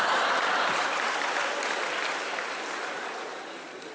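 Audience applause in a hall, loudest at the start and dying away gradually.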